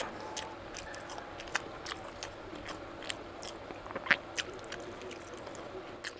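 A man chewing oily mutton curry with rice, with irregular wet smacks and mouth clicks.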